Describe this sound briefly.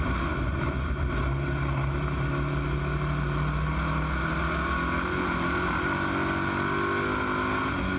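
Dirt-track stock car engine heard from inside the cockpit at racing speed, loud and continuous over heavy rumble. Its pitch climbs and falls several times as the car accelerates and backs off around the oval.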